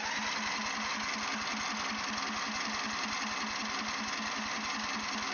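John Deere Sabre riding mower's engine being cranked by its electric starter without catching, a steady rhythmic chugging of about seven beats a second that starts and stops abruptly. The engine turns over but will not fire, which the owner suspects is flooding.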